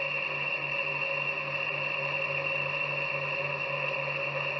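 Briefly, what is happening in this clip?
Metal lathe running with a bushing spinning in its chuck.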